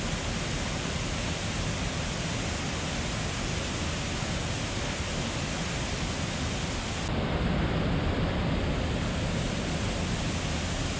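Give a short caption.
Steady rushing of a waterfall and river water.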